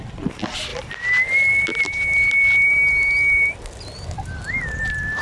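A person whistling two long, steady, high notes, the second a little lower, with a brief upward wiggle at its start.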